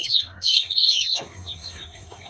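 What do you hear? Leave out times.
Newly hatched Kadaknath chicks peeping.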